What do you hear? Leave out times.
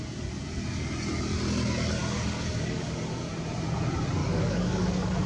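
A motor vehicle's engine running steadily.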